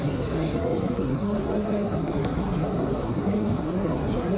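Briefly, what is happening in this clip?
Metro train and station ambience: a steady, loud rumble of a train on rails with indistinct voices of people on the platform.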